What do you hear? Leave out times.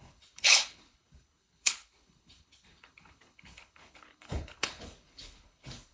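Cordless drill run in short whirring bursts at irregular intervals.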